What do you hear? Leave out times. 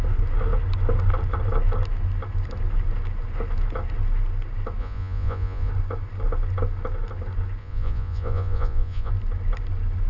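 A BMW 335d driving over packed snow, heard from a camera on its outside: a heavy low rumble of wind and tyre noise with a steady patter of snow and ice ticking against the body.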